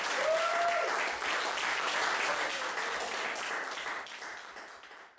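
Small audience applauding, with a held cheer about half a second in; the applause fades out over the last second or so.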